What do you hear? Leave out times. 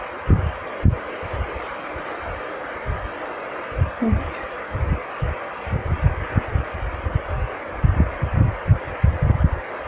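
Irregular, muffled low thumps and bumps of handling noise, from hands moving against and close to the camera's built-in microphone.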